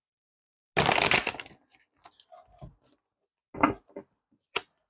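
A large tarot deck being shuffled by hand, split into parts: a quick crackling flurry of cards about half a second in, then scattered soft clicks and a few sharp taps as the cards are knocked together and squared.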